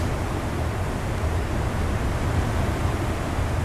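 Torrential rain pouring down steadily, a dense, even hiss.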